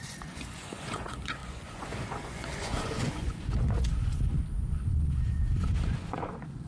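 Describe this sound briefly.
Scattered clicks and handling noise from a fishing rod and baitcasting reel being worked by hand.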